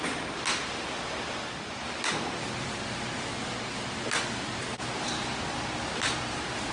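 Sharp clicks of golf clubs striking balls, four strikes about two seconds apart, over steady background noise.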